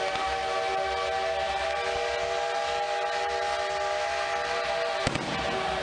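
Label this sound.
fireworks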